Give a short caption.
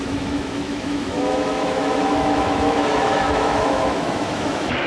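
Passenger trains running at speed on parallel tracks, with a steady rumble and clatter of wheels on rail.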